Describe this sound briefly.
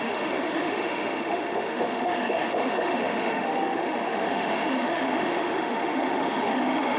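Deutsche Bahn Intercity passenger coaches rolling past: a steady rumble of steel wheels on rail with a faint high whine.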